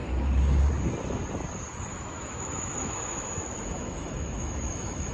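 Wind buffeting the microphone over steady street traffic noise during a dust storm, with a strong gust rumble about half a second in. A thin, steady high whine sounds through the middle.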